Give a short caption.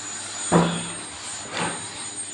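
Low steady background hum.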